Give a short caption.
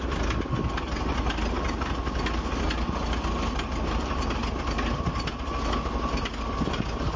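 1968 Chevrolet C70 grain truck's engine idling steadily.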